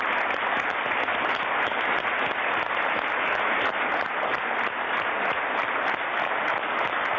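Studio audience applauding, a dense, even clatter of many hands clapping at a steady level.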